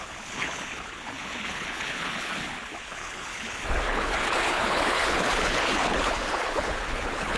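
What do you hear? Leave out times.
Lake Baikal waves washing onto the shore, several surges rising and falling.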